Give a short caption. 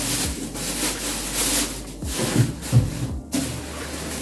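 Handling noises from unpacking a PC case: scattered knocks and taps with light rustling of packaging.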